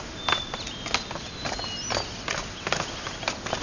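Footsteps of several people walking on a wooden floor, their shoes clicking in an irregular patter of single sharp steps.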